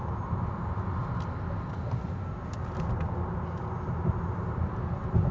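Road and tyre noise heard inside the cabin of a Lucid Air Dream Edition electric sedan while driving: a steady low rumble with no engine note.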